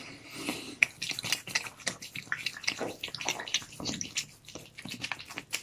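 Fingertips massaging a foaming cleanser over wet facial skin: faint, quick, irregular wet clicks of the foam, with a sharper click about a second in.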